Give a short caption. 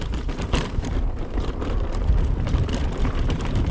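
Wind rushing over the camera microphone as a mountain bike rides a rough, stony trail, with steady knocks and rattles from the bike over the stones.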